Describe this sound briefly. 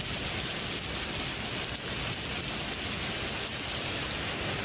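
Heavy rain pouring steadily.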